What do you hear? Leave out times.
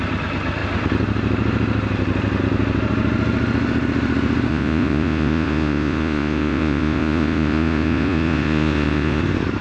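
Triumph Scrambler 1200 XC's 1200 cc parallel-twin engine running under way in city riding.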